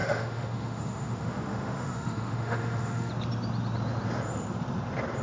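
Steady outdoor background noise: a constant low hum like distant traffic, with faint high chirps about once a second. A short noisy burst comes right at the start.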